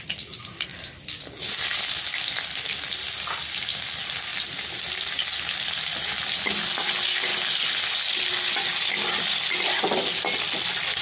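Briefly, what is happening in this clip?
Tadka for dal frying in hot oil in a pan.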